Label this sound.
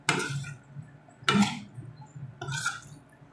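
frying pan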